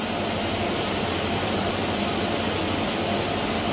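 Steady rushing air noise over a low hum from a breath-analysis mass spectrometer setup, growing slightly louder over the first second.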